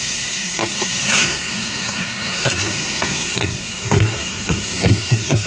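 Irregular knocks and clunks of plastic parts being handled and fitted at the centre hub of a top-load washing machine's wash tub, about eight of them, the later ones louder with a low thud.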